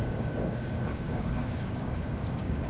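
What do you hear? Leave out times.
Shinkansen train running at speed, heard from inside the passenger cabin: a steady deep rumble with a faint steady high whine above it.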